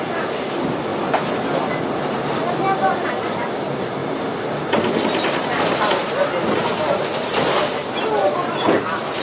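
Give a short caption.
Inside a King Long KLQ6116G city bus under way: steady engine and road noise with frequent rattles and knocks from the body and fittings.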